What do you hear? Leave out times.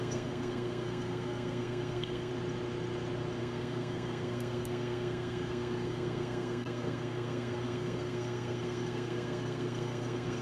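Metal lathe running steadily, its spindle and gearing giving a continuous whine, while a carbide insert takes a turning cut along a steel shaft.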